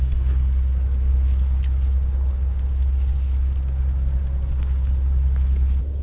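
Low, steady rumble of wind buffeting the microphone, easing abruptly about six seconds in.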